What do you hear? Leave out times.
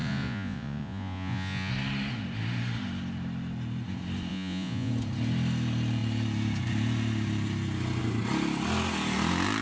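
Polaris Outlaw 525 quad's KTM single-cylinder four-stroke engine revving up and down again and again as it is ridden across dirt, its pitch rising and falling with each burst of throttle.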